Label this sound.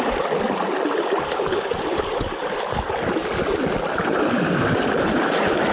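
river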